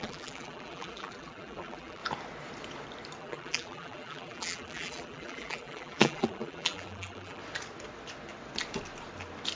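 Close-miked eating sounds of biting and chewing fried snacks: scattered sharp crunchy clicks and wet mouth sounds, loudest in a cluster about two-thirds of the way through.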